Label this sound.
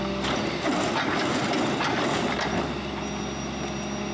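garbage truck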